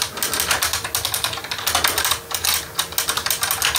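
Computer keyboard typing, faint: a quick run of keystrokes, several a second, with short pauses between bursts.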